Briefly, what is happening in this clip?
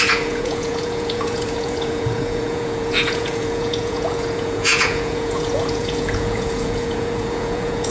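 A faint steady hum under scattered sharp clicks and ticks, with three louder double clicks.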